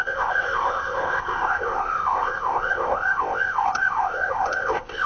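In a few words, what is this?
police siren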